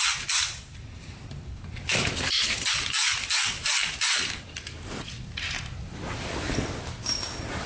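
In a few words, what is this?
ratchet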